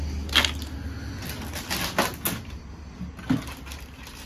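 Thin clear plastic packaging rustling and crinkling in the hands as it is handled and opened, in a few separate crackles: about half a second in, around two seconds in and once more near three and a half seconds.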